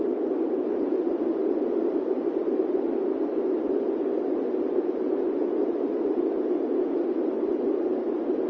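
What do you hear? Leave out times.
Fan running with a steady, dull whoosh that never changes, weighted low with little hiss and no hum, beat or tone.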